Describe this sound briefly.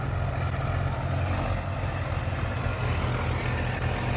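Swaraj tractor diesel engine running steadily under load, at an even level, as the tractor works through mud.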